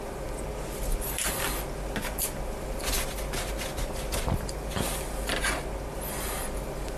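Small handling noises from a paintbrush and a small plastic model part being handled over a cutting mat: one sharp tap about one and a half seconds in, then lighter taps and rubbing.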